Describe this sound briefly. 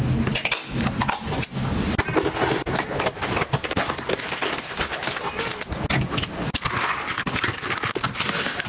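Close-up handling of plastic-wrapped toiletries and packaging: a dense run of crinkling and rustling with many small clicks.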